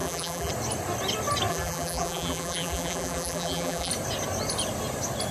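Many short, high bird calls scattered throughout over a steady low rumble.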